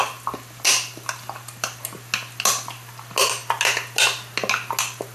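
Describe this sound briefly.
Metal spoon clinking against the inside of a glass jar while stirring.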